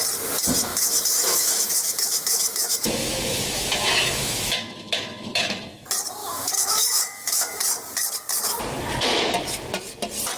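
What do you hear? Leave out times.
Shredded cabbage mixture frying in oil in a large steel kadai, sizzling, while a flat steel spatula stirs it with repeated scraping and knocking against the pan.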